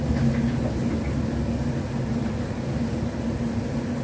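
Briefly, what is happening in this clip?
Carrot slices and garlic sizzling in oil in a nonstick frying pan, steady throughout, with a few brief taps and scrapes of a wooden spatula against the pan. A steady low hum runs underneath.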